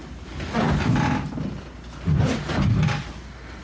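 Handling noises at a tabletop: two short bursts of scraping and rustling as painting supplies are moved, one about a second in and a longer one in the second half.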